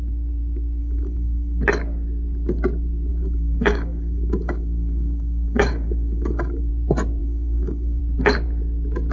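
Browning cloth-belt loading machine being worked by hand to load cartridges into a cloth belt: sharp metallic clacks, the strongest about every two seconds with lighter clicks between, over a steady low hum.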